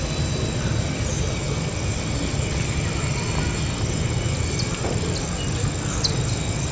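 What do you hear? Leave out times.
Outdoor ambience: insects keeping up a steady high drone.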